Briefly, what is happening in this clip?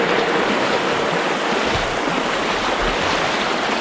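Shallow, rocky mountain creek rushing steadily as a runner wades through it, water splashing around his legs.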